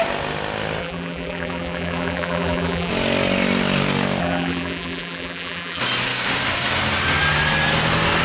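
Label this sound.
bus horn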